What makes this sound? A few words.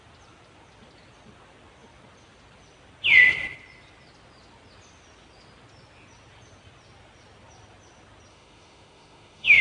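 outdoor ambience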